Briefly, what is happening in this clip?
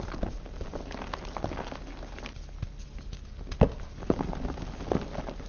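Fresh white gym chalk blocks being squeezed and crushed by hand: soft, powdery crunching at an uneven pace, with a few sharper crunches.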